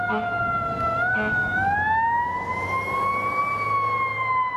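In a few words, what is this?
fire truck siren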